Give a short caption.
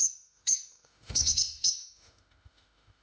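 Peach-faced lovebirds giving short, shrill chirps, singly and in quick runs of two or three.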